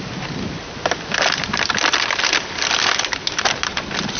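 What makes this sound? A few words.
paper bag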